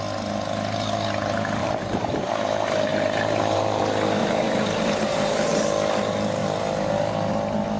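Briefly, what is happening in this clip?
Small Tohatsu outboard motor pushing an inflatable boat, running steadily.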